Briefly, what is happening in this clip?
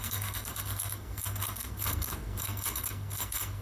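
A metal spoon scraping quickly around a fine wire-mesh sieve, pushing powder through it in a run of short, scratchy strokes.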